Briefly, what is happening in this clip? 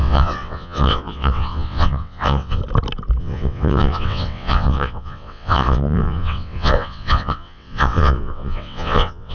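Sea water splashing and gurgling around an action camera bobbing in and out of the surface, with a run of irregular sharp splashes as swimmers plunge and move in the water.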